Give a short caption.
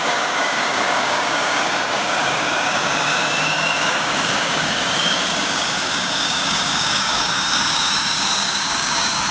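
Jet engine of a Dassault Mirage 2000, a single SNECMA M53 turbofan, spooling up.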